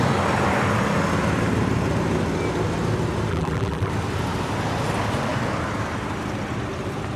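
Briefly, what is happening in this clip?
A line of cars driving past one after another, each passing with a swell of tyre and engine noise that rises and falls, three of them clear. A steady low engine hum runs underneath.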